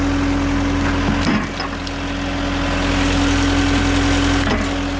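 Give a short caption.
A tractor's diesel engine idling steadily, with four sharp knocks spaced through it.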